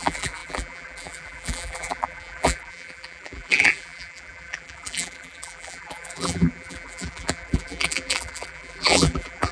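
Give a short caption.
Hands handling a small plastic bottle of glitter slime: the plastic crackles and clicks as it is squeezed and the slime is worked loose.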